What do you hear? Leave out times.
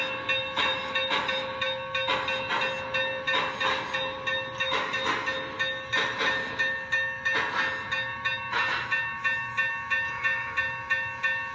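MTH RailKing Imperial Union Pacific Big Boy 4-8-8-4 O-gauge model locomotive running with its Proto-Sound 3.0 steam sounds: a steady beat of chuffs from its on-board speaker.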